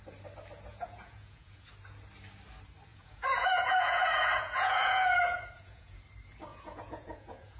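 A rooster crowing once about three seconds in, a call of about two seconds with a short break in the middle; fainter calls follow near the end.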